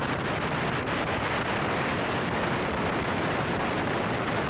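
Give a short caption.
Motorboat under way at speed, with heavy wind buffeting the microphone over the rush of the engine and water.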